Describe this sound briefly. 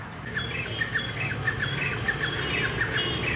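Peacock calls.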